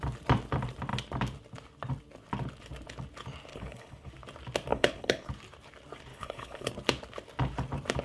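A utensil scraping and clicking against a glass mixing bowl as thick sponge-cake batter is stirred, in quick irregular strokes.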